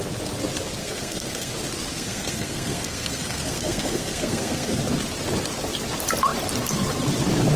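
Rain falling on grass in a thunderstorm, with a low rolling rumble of thunder that swells in the second half. A few sharp drop hits stand out about six and a half seconds in.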